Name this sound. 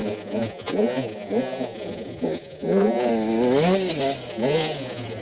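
dirt bike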